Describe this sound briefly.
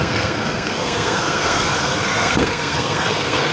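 Handheld kitchen butane blowtorch hissing steadily as its flame is played over a greased leather boot to warm the leather.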